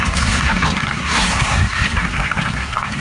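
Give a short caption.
Aluminium foil crinkling and crackling as it is folded over and pressed down by hand into a packet.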